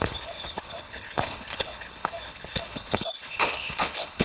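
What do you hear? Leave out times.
Machete chopping a bamboo pole.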